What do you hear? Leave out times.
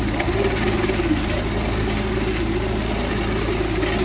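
Mini silage baler-wrapper running, its motor-driven drive giving a steady low hum with a wavering tone as the bale turns and takes on stretch film.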